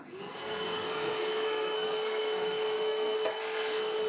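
Small electric vacuum switched on just after the start, its motor ramping up within a second and then running at a steady high whine.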